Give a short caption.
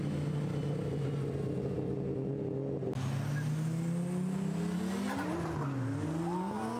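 A car engine held at steady high revs.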